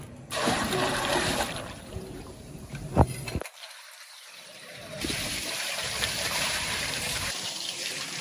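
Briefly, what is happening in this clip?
Water poured from an aluminium pot splashing into a large cooking pot of liquid.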